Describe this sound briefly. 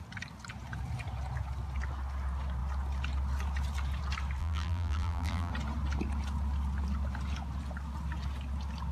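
Farmyard sounds from the chickens and pigs: many scattered soft clicks and scuffs.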